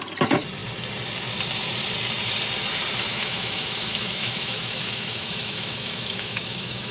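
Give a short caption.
Dishes being washed at a kitchen sink: plates, pots and utensils clink and knock as they are rinsed and set on a stainless steel dish rack under a running tap.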